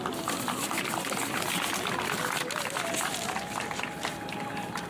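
Audience applauding: dense, irregular clapping that swells and then thins out, with voices underneath. A thin steady tone comes in a little past halfway.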